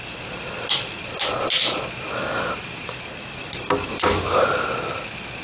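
Sharp metallic clicks from a Cimarron Model P Jr. single-action revolver as its hammer is thumbed back and the action is worked by hand. The clicks come in two groups of about three, the last click the loudest.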